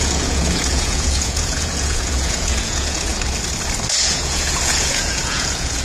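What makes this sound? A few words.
polar bear splash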